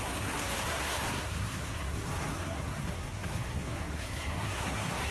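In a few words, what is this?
lake waves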